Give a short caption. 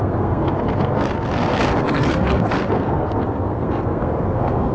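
Steady engine and road noise from a vehicle driving along a road.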